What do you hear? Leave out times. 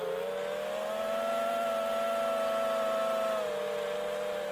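FPV quadcopter's brushless motors and propellers whining, recorded close to the props, the pitch rising and falling with throttle.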